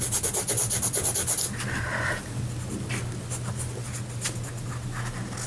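Coloured pencil scratching on paper laid over a lightbox: faint, quick sketching strokes, dense at first and thinning out after about two and a half seconds.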